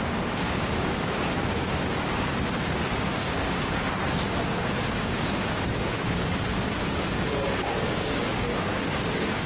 Quiet Sunday morning in the pedestrian zone, shops are closed, some people passing by, a little traffic in a distance, birds (sparrows and gulls), distant church bells and 10 o'clock chimes of the town hall clock. Sony PCM-A10 recorder with xy microphone and furry windjammer.
Schleswig-Holstein, Deutschland, 30 May 2021